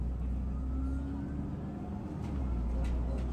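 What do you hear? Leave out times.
Hyundai New Super Aerocity low-floor city bus heard from inside at the rear door, its engine and drivetrain pulling the bus away and accelerating.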